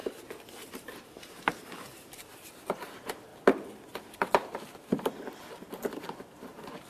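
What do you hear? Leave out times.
Plastic push clips being pried out of a plastic inner fender liner with a trim tool: scattered clicks and snaps.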